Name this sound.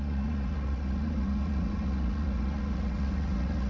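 ATV engine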